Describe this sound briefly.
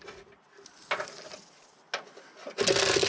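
Hand-operated chain block being pulled to lift an engine.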